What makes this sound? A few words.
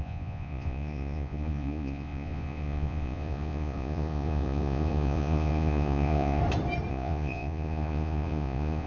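diesel locomotive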